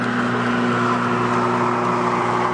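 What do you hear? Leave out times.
Makita walk-behind lawn mower running steadily as it cuts grass: a constant motor hum with the whirr and hiss of the blade, growing louder as it is pushed closer.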